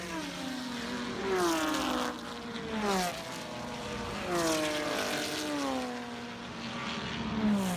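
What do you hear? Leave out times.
Vintage race cars passing one after another at speed, about ten of them, each engine note falling in pitch as the car goes by.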